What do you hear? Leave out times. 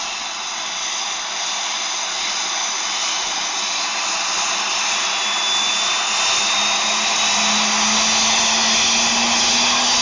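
An air ambulance helicopter's turbine engines and rotor running up on the ground before take-off.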